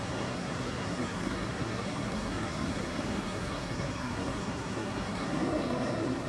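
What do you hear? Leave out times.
Mercedes 500SL's M119 5.0-litre V8 idling under the open hood.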